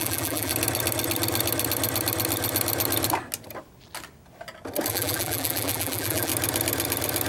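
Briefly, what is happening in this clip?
Brother sewing machine stitching at a steady fast pace.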